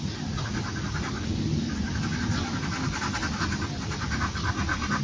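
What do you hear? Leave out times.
Pencil shading on paper.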